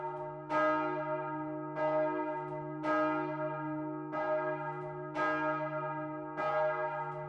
essen, old catholic church, bells - essen, friedenskirche, glocken
After listening to the ensemble of bells, you can now listen to the single bells each recorded seperately - starting with the biggest one.
Projekt - Klangpromenade Essen - topographic field recordings and social ambiences